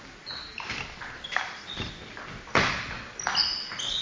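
Sports shoes squeaking briefly on a wooden sports-hall floor, mixed with a few thuds and taps that echo in the large hall; the loudest thud comes about two and a half seconds in.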